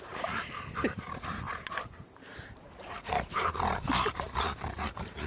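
A shepherd dog digging in sand: a quick run of scrapes as its front paws claw and fling the sand, easing off briefly about one and a half seconds in and then picking up again.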